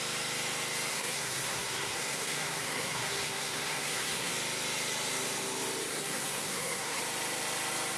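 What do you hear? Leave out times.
Pressure washer running steadily, with a constant hiss of water spray from a round surface-cleaner attachment worked across a trailer roof.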